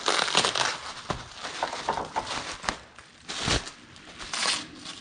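Plastic bubble wrap rustling and crinkling in irregular bursts as it is pulled off a metal rack-mount part, with a few short knocks.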